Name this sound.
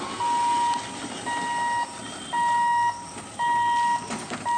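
level crossing alarm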